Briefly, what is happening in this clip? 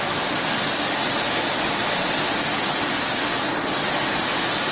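Compressed-air paint spray gun hissing steadily as it sprays.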